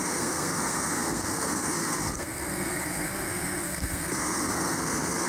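Waterfall: a steady rush of water pouring down a moss-covered rock face, dipping slightly in level for about two seconds midway.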